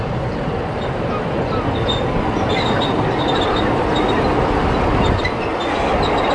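Miniature ride-on passenger train running across an elevated curved bridge, its rumble growing louder as it comes closer. Short high wheel squeals come in from about one and a half seconds in.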